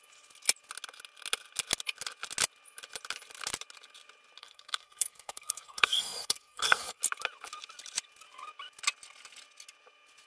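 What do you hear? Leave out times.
Gloved hands working wires and breakers in a small metal load center box: a run of light clicks, knocks and rattles.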